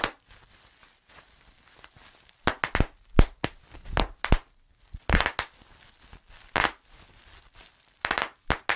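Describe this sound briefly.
Bubble wrap being popped: sharp pops, some single and some in quick runs of several.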